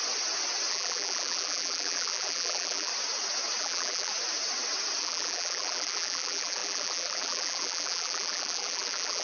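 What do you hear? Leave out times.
Steady hiss of rain from a summer evening downpour, with a steady high-pitched insect chorus over it.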